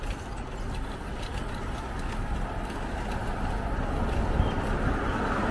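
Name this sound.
street traffic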